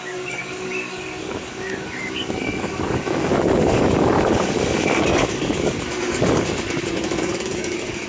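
A motorbike passes on the street, its engine growing louder to a peak about three and a half seconds in and then fading away.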